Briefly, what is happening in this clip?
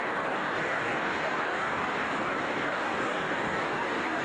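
Kaieteur Falls, a large waterfall, rushing with a steady, even noise.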